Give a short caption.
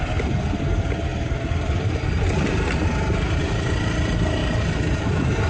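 Small motorbike engine running steadily while riding, its faint engine note shifting a little, over a low rumble of wind and road noise.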